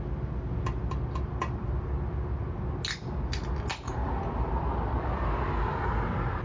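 A tall can of lager opened by its ring-pull: a few light clicks at the tab, a sharp crack about two and a half seconds in as the seal breaks, then a fizzing hiss of escaping gas for about two seconds.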